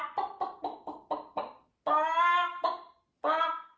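A man imitating a hen's clucking with his voice: a rising call, then a quick run of short clucks, about four a second, then two longer drawn-out calls.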